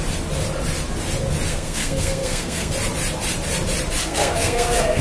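A hand rubbing primer into stretched cotton fabric, a soft scratchy swish repeated at about four strokes a second.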